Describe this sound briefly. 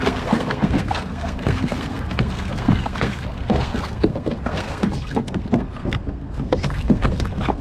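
Small waves slapping and lapping against a plastic fishing kayak's hull, with many short knocks and splashes over a steady rush of wind on the microphone.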